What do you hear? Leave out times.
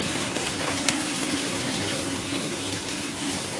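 Hot cooking oil sizzling steadily in a commercial deep fryer and on a flat-top griddle.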